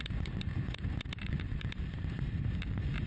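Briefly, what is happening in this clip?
Wind buffeting the onboard camera microphone in a low, gusty rumble, with the 2001 Kawasaki ZX-6R's inline-four engine running underneath while riding.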